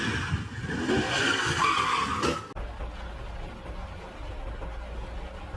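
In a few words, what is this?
car tires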